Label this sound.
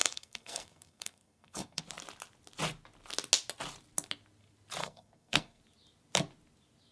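slime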